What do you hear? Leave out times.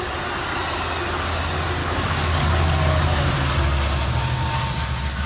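Diesel-hauled Amtrak passenger train approaching and passing at speed.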